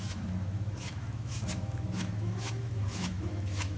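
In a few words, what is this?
knife cutting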